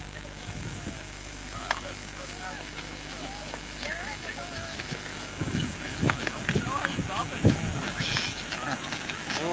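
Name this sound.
donkey hooves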